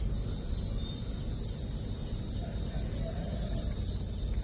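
Steady high-pitched insect chorus trilling continuously over a low steady rumble, growing a little louder about three and a half seconds in.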